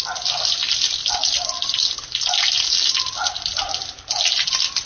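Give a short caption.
Water dripping and splashing onto the ground as a soaked bobcat pelt is wrung out by hand.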